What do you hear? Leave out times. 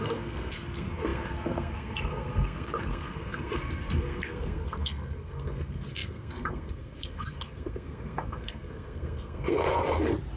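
Close-up eating sounds of rice and chicken-potato curry being eaten by hand: wet chewing and many small lip-smacking clicks, with three louder sucking sounds spread through.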